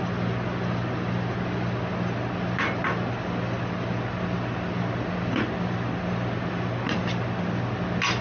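Metal cocoa tin handled on a steel pan: about six short, sharp taps and clicks, spread out from about two and a half seconds in, over a steady low hum.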